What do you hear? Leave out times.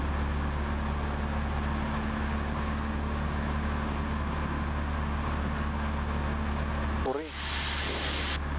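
Cessna 172P's four-cylinder Lycoming engine and propeller droning steadily at cruise power in level flight.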